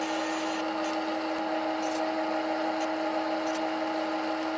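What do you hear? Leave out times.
Simulated CNC lathe sound from a lathe simulator program as it runs a threading cycle.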